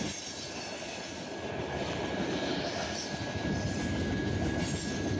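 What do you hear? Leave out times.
Freight train cars rolling past at a grade crossing, a loud steady rumble and clatter of tank cars and flatcars that swells and dips as they go by. A thin, high wheel squeal runs through much of it.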